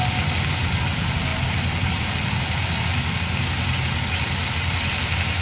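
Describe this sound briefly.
Chopped vegetables sizzling steadily as they fry in a ghee tempering in an open pressure cooker.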